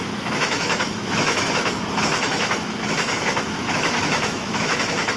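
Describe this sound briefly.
Indonesian KAI passenger train approaching and passing at speed.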